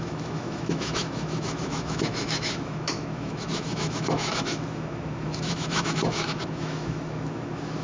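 A kitchen knife sawing through a ripe tomato on a wooden cutting board: a quick run of rasping strokes for each slice, ending in a sharp knock of the blade on the board. Four slices, about two seconds apart.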